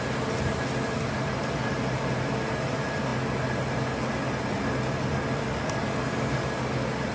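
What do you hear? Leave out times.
Large band saw running steadily, its blade cutting through a thick explosion-bonded aluminium–steel clad plate: an even machine hum with a few steady tones under a hiss of cutting.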